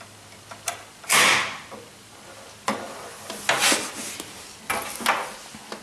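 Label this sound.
mouse trap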